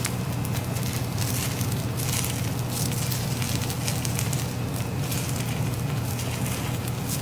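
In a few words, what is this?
sizzling egg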